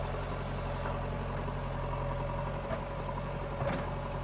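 JCB 3DX backhoe loader's diesel engine running at a steady low idle while the backhoe arm is worked, with a couple of faint knocks near the end.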